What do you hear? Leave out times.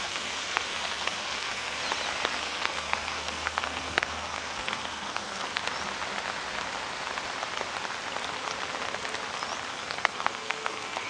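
Steady rain falling on rocks, concrete and grass, with many small sharp drop sounds.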